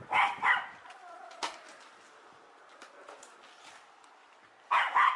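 A dog barking, a couple of short barks near the start and a few more near the end, with faint rustling and clicks of cardboard packaging being handled in between.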